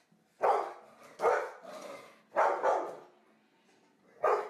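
A large dog barking loudly, about five short barks roughly a second apart with a longer pause before the last. It is barking at a spray bottle that it is afraid of.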